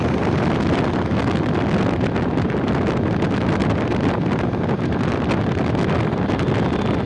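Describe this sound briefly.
Wind buffeting the microphone on a moving motorcycle, with road and engine noise beneath as a steady loud rush.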